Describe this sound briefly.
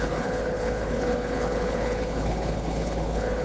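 Kioti CS2610 compact tractor's three-cylinder diesel engine running steadily at raised revs while the front loader is worked.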